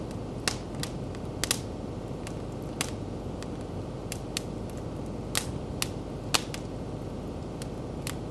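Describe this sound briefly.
Prayer beads clicking as they are fingered.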